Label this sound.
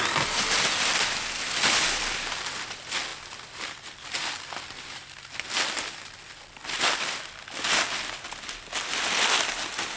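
pole saw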